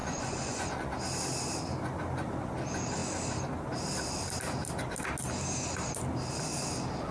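Nasal breathing close to the microphone, a hissy in-and-out about every second and a half. Over it, a few sharp clicks between about four and a half and six seconds in, from the side buttons of a Suunto Ocean dive watch pressed to scroll its menu. Underneath runs a steady low rumble.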